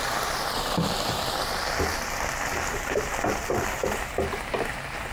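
Chopped Chinese broccoli (gai lan) sizzling steadily in a hot non-stick pan just after a splash of water is added, the water steaming off. From about three seconds in, a wooden spatula stirring the greens gives a run of short clicks and scrapes against the pan.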